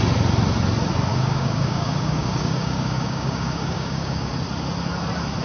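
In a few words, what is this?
vehicle engine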